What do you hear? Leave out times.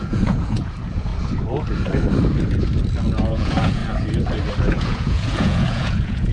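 Wind buffeting the microphone over the wash of water around a boat at sea.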